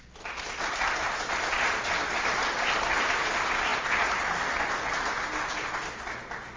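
Audience applauding at the end of a lecture: steady clapping that starts about half a second in and dies away near the end.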